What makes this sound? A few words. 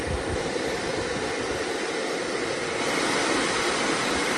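blowing noise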